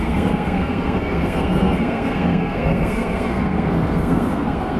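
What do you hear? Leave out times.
A London Underground S Stock train running through a tunnel, heard from inside the carriage: a steady loud rumble of wheels on rail.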